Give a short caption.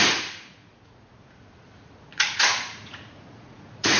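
KC-02 green-gas blowback airsoft carbine with a steel bolt fitted, firing semi-auto: four shots, a pause.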